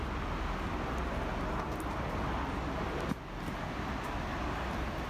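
Steady rushing outdoor noise with a low rumble, like wind buffeting the microphone. The level drops abruptly a little over halfway through.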